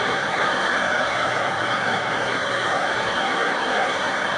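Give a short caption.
Baldor CL3509 1 HP, 3450 RPM electric motor running at full speed with a steady whir and a constant tone, its cooling fan clear of the straightened fan shroud.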